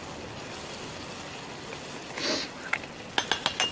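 Spices shaken from a glass jar into a cast iron pot of stew: a soft rustle, then a quick run of about six sharp taps as the jar is knocked to shake the spice out.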